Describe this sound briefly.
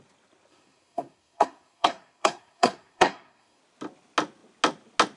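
Hammer nailing wooden deck boards.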